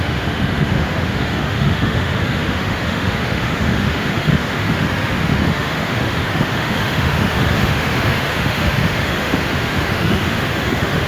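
Wind buffeting the microphone over the steady wash of ocean surf breaking along a sandy beach.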